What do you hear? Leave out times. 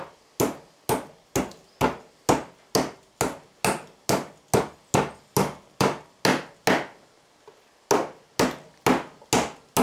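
Schnitzel meat being pounded thin and soft with a meat mallet.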